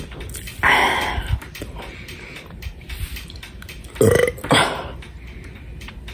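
A person burping after a big sip of Coca-Cola. There is a breathy burp about half a second in, then two loud, short burps close together about four seconds in.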